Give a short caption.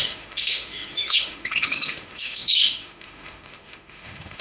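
Flock of budgerigars chirping in bursts of rapid chatter.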